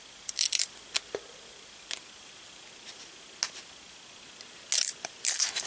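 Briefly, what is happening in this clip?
Stack of glossy trading cards being handled, the cards sliding and flicking against each other with crisp scrapes and snaps.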